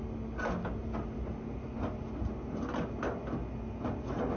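Air-cooled VW 1915 cc flat-four idling steadily, with several knocks and scrapes as the engine lid is pushed into place over it.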